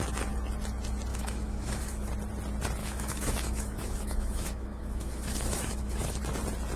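Irregular small clicks, taps and scrapes of fingers handling parts inside an open laptop while working a component into place, over a steady low hum.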